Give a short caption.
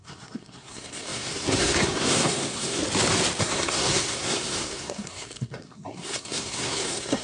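Thin plastic bag crinkling and rustling as it is handled close to the microphone, in two long spells with a short break between.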